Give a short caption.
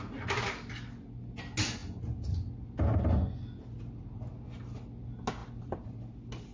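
Kitchen handling sounds from things being moved about on the counter.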